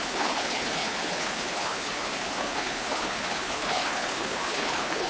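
A steady hissing noise with faint, indistinct voices of people in the background.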